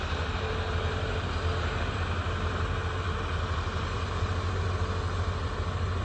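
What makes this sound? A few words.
diesel engine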